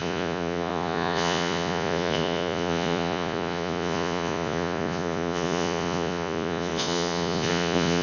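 Badminton rackets striking a shuttlecock back and forth in a rally, a sharp crack every second or two with the echo of a large hall. Near the end, a shoe squeaks briefly on the wooden court floor, over a steady hum.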